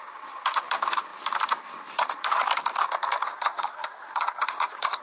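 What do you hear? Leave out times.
Typing on a keyboard: fast, irregular key clicks in runs, with short pauses between them.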